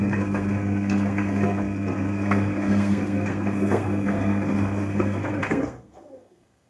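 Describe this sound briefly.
Daewoo DWD-FT1013 front-loading washing machine turning its drum during the softener rinse.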